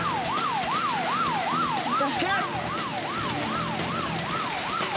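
Siren wailing in a fast yelp, its pitch sweeping up and down about three times a second.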